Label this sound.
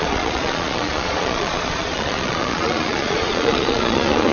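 model train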